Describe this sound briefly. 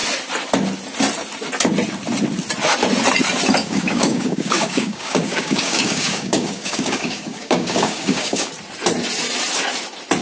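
Sledgehammer blows on a plastered brick wall, knocking out bricks.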